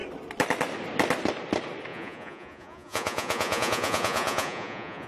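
Small-arms gunfire: a few single shots about half a second in, then a long automatic burst of about a dozen shots a second lasting about a second and a half, starting around three seconds in.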